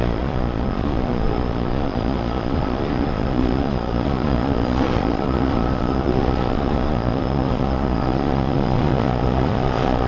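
Steady low rumble of city street noise, with no single sound standing out.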